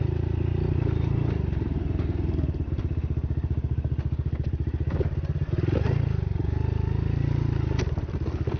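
Honda CRF110F pit bike's small single-cylinder four-stroke engine running at fairly steady revs while riding a rocky dirt trail. Now and then a knock or clatter comes from the bike going over rocks and ruts.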